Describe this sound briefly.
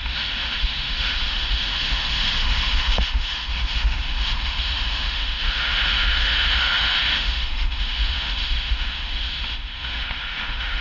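Skis carving down a groomed piste.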